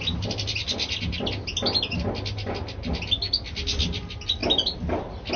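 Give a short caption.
A flock of small aviary finches, European goldfinches and canaries, chirping and twittering in quick short notes.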